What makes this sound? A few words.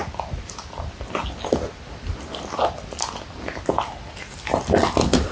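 dog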